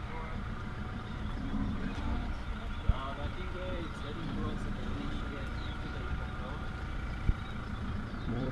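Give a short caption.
A vehicle engine idling steadily, with quiet voices now and then.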